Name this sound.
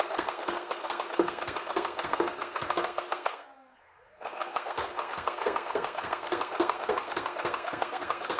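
Nerf blaster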